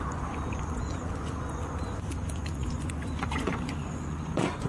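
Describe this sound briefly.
Insects trilling in the background.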